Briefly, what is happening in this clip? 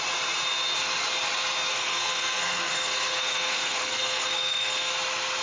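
Bed Head Blow Out Freak hot-air volume brush running: its dryer motor whines and blows air steadily.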